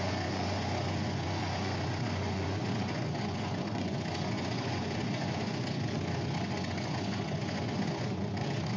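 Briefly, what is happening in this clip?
Harsh noise from contact-amplified pocket calculators pressed into spinning electric fans: a loud, steady electric drone with a low hum under dense grinding hiss.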